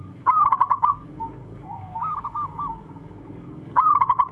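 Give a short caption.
Zebra dove (perkutut) cooing.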